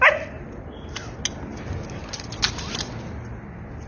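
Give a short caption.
Dog barking.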